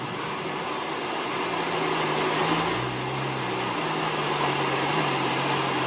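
Engine hum and road noise inside a moving white Porsche's cabin. The engine's low hum rises and falls in pitch a few times around the middle as the car changes speed.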